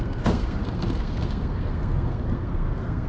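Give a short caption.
City street traffic noise, steady, with vehicles passing.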